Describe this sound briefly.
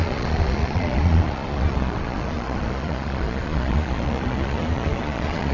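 Steady rumbling vehicle noise of a city street.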